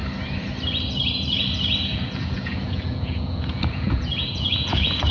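A songbird singing runs of short, quickly repeated high notes, twice, over steady outdoor background noise, with a couple of sharp clicks near the end.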